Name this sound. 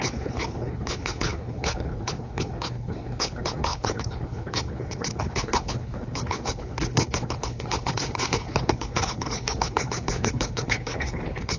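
pencil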